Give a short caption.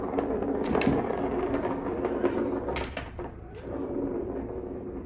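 A small plastic ball rolls around the channel of a plastic cat track toy, a steady rumble broken by sharp clacks as a paw knocks it against the plastic.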